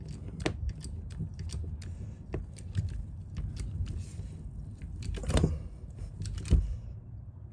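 Hand-operated hydraulic crimping tool being pumped to crimp a lug onto a heavy battery cable: a run of uneven metallic clicks and knocks from the handle strokes, the loudest a little after halfway and just before the end.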